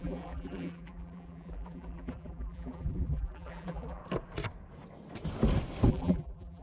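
Rummaging through trash in a dumpster: plastic bags and packaging crinkle and rustle, cardboard shifts, and things knock against the bin, with a few heavier dull thumps about three and five and a half seconds in.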